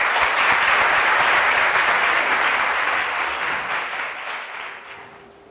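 Audience applauding, starting abruptly, holding steady for about four seconds, then dying away about four and a half seconds in. A faint steady hum remains underneath.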